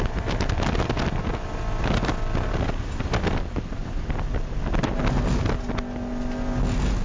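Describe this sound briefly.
Scion FR-S's flat-four engine with an aftermarket header, heard from inside the cabin at high revs under full throttle, over heavy wind and road noise.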